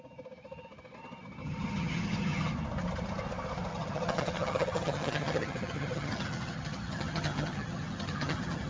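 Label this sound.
steam train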